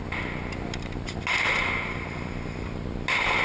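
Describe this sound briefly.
Shotgun shots from elsewhere on the range, five of them, each trailing off in a short echo.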